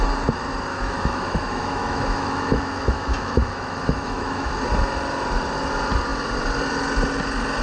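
A workshop machine running with a steady hum, under irregular knocks and clatter of wooden and metal tools being handled.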